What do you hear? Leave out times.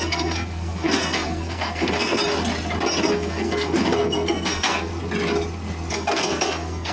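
Excavator-mounted hydraulic breaker hammering rock: a rapid, continuous run of hard metallic blows from the chisel, over the steady low hum of the excavator's engine.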